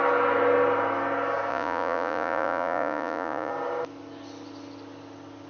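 Sound-healing metal instrument ringing on after a strike, with many overtones. About three and a half seconds in, the higher tones cut off suddenly, leaving one lower hum fading away.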